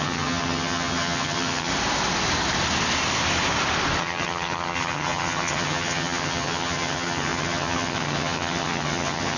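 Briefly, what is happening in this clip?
Road traffic passing close by, one vehicle after another: diesel trucks, cars and a minibus, their engine notes shifting as each goes past.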